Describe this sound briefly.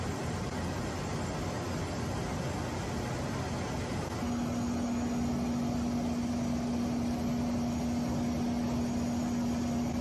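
Folder-gluer carton machine running steadily.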